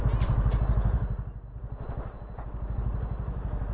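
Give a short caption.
Yamaha FZ25 motorcycle's single-cylinder engine running under way.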